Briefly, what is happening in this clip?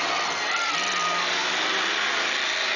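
Bounty Hunter monster truck's engine running loud and steady as the truck drives and turns, its revs rising and falling a little.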